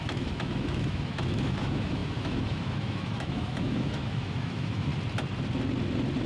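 Several go-kart engines running steadily at idle on the starting grid, heard from the seat of one of the karts, with a few sharp clicks scattered through.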